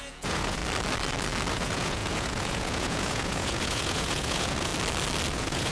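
Yamaha R15 V3's single-cylinder engine running hard in fifth gear at about 125–130 km/h, largely buried under heavy, steady wind noise on the microphone. The sound comes back in full after a brief quieter moment about half a second in.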